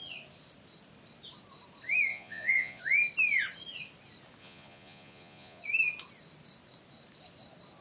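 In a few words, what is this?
bird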